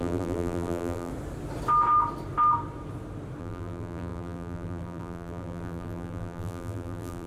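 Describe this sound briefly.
MRT train cabin as the train draws up to a station.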